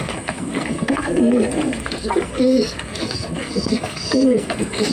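Domestic pigeons in a wire cage cooing, a run of short, wavering coos one after another.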